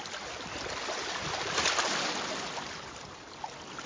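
Shallow river water splashing and sloshing around a sturgeon held by the tail and let go in the shallows, swelling about two seconds in, then easing off.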